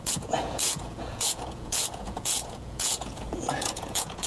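3/8-inch-drive Snap-on ratchet with a Torx T55 socket driving in a seat-belt anchor bolt: a short run of pawl clicks on each back-stroke, about two strokes a second.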